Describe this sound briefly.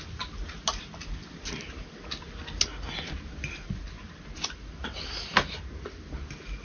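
A person eating: chewing, with a spoon clicking and scraping on a plate in short irregular taps.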